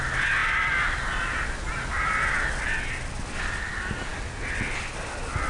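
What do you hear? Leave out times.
Crows cawing in repeated bursts, over steady footsteps on grass and a low rumble on the microphone.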